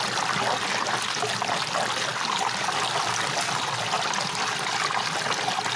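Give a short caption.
Water swirling down a drain hole in a whirlpool: a steady rushing, trickling flow.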